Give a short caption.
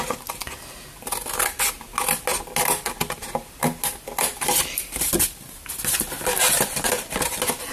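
Scissors cutting thin card: many short, faint snips in irregular runs as tabs are cut into the corners of a scored box blank.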